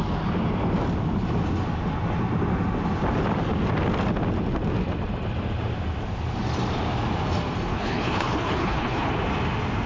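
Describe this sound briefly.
Shredder roller coaster car running along its steel track: a loud, continuous rumble of the wheels on the rails, with rushing air buffeting the microphone.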